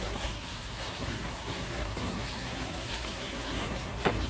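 Hand brush scrubbing a wet boat fender that has been sprayed with bleach cleaner. A steady wet scrubbing hiss, with a few sharper strokes about three and a half seconds in.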